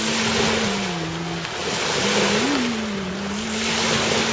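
Small waves washing in on the lakeshore in surges a second or two apart, with wind. A faint low droning tone runs underneath and shifts pitch a few times.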